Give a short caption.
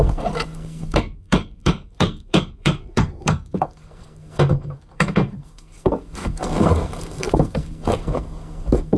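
Small electric finger belt sander running with a steady hum against wooden hull frames.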